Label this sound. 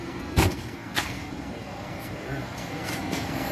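HVAC unit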